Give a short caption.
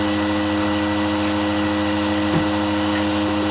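A steady hum holding several fixed pitches.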